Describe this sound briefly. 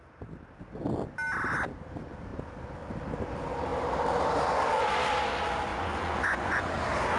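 CSX freight train led by diesel locomotives approaching and passing.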